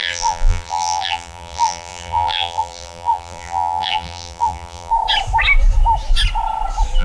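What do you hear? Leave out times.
Small birds calling together.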